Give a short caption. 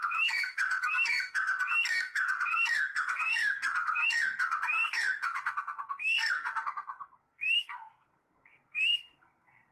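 Partridge (teetar) calling.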